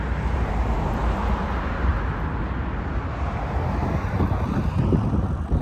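Wind rushing over the microphone while riding a bicycle, a steady noise with a low rumble, turning gusty and buffeting in the second half.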